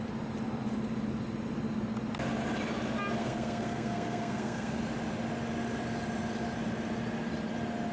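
Diesel railcar of the KA BIAS train running as it pulls out, a steady low drone with a higher steady whine joining in about two and a half seconds in.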